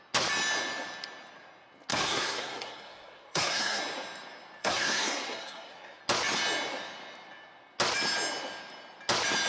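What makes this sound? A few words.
pistol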